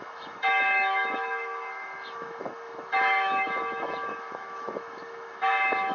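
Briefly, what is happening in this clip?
Church bell tolling.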